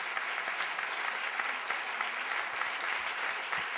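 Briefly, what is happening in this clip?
Long, steady applause from a hall full of people, with individual claps standing out.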